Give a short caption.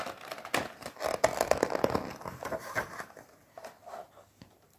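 A picture book's page being turned by hand.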